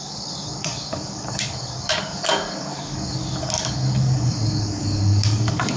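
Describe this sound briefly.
Scattered faint clinks and clicks of a hand wrench and steel bolts while a PTO pulley hub is bolted to an engine crankshaft.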